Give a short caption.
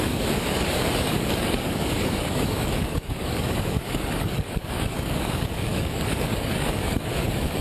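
Loud, steady wind rush over the microphone of a motorcycle riding at speed, dipping briefly a few times.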